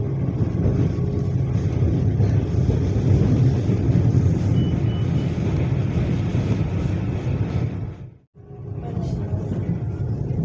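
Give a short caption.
Electric commuter train running along the track, heard from inside the carriage: a steady low rumble of wheels on rails.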